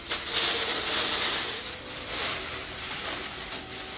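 A thin plastic shopping bag rustling and crinkling as it is handled.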